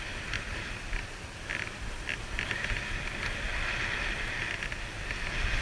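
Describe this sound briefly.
Skis hissing through powder snow, with wind rumbling on the helmet-mounted microphone.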